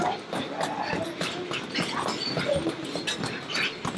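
Indistinct voices with scattered knocks and thuds, with no one clear sound standing out.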